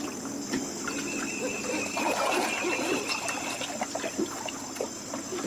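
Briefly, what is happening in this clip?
Small waves lapping and trickling against a boat hull and dock, with scattered light splashes. A faint steady high whine runs underneath.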